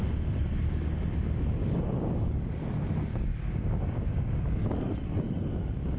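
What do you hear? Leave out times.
Wind buffeting the microphone over the steady low rumble of a moving road vehicle.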